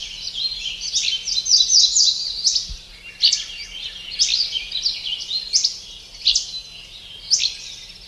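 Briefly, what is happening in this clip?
Songbirds chirping and singing: quick runs of high notes, one phrase after another with short gaps between.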